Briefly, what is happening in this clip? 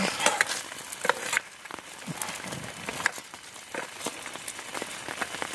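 Paneer in tomato-chilli sauce sizzling in a steel frying pan on a portable butane gas stove, with a metal spoon scraping and clinking against the pan as it is stirred.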